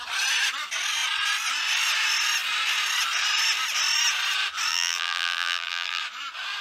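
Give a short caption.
Blue-headed macaws (Coulon's macaws) calling loudly in a rapid, unbroken run of harsh squawks.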